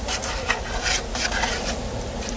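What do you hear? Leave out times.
A rag in gloved hands rubbing and wiping the flange of a plastic intake manifold, cleaning the mating face before sealant goes on. It comes as a series of short scuffing strokes.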